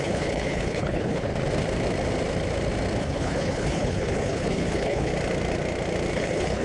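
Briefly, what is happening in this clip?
Racing go-kart's engine running hard, heard from the kart itself.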